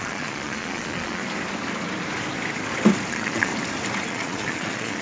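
Water pouring and trickling steadily into a live-fish tank from a supply hose, churning the surface, with a single short knock about two and a half seconds in.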